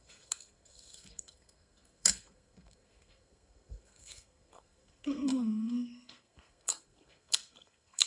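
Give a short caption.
Close-miked eating: chewing with crunchy bites of fried puri and many small wet mouth clicks, steady through the whole stretch.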